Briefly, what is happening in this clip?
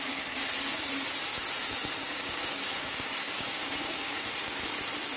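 Jayant vertical bandsaw running and ripping a thick wooden beam, a steady machine noise with a high hiss from the cut.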